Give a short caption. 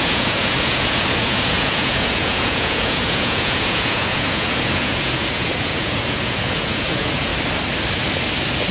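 Small waterfall spilling between rocks into a pool, a steady rush of water.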